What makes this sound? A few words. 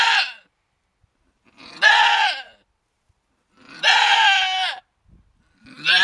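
goat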